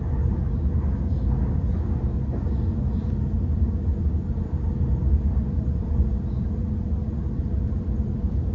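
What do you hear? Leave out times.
Interior running noise of a Sydney Trains Waratah (A set) double-deck electric train travelling at speed.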